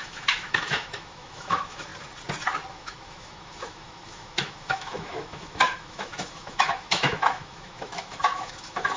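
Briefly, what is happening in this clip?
Irregular metallic clinks, taps and knocks of the parts of an old metal toy bulldozer being handled and worked on, in clusters with short pauses.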